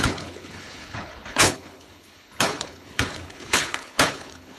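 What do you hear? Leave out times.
Rifle fire on a shooting range: about eight sharp shots at uneven intervals, from an AR-15-style rifle and other guns on the firing line, each trailing off in a short echo.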